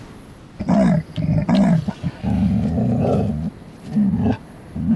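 Dog barking twice, then growling for about a second, a further short bark, and a drawn-out steady-pitched cry starting near the end: alarm barking at something unseen, which the camper takes for a wild animal nearby.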